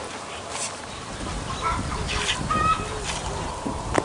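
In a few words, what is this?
animal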